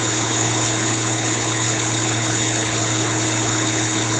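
Ryobi corded electric lawn mower, its 11-amp motor spinning the 16-inch blade at full speed: a loud, steady, high-pitched whine over a low hum. Its sound is described as higher pitched and more grating than a cordless EGO mower's, peaking at 93 decibels.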